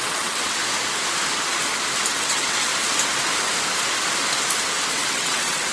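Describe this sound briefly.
Steady rain, an even hiss with a few faint, sharp drop ticks here and there.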